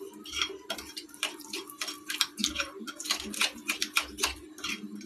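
Fingers mixing flour and oil into a paste in a glass bowl: quick, irregular clicks and taps against the glass, several a second, over a steady low hum.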